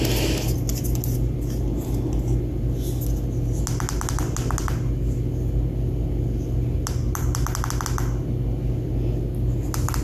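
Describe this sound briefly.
Rapid clicking of a small vape battery's push button, pressed in three quick runs of several clicks each, over a low steady hum.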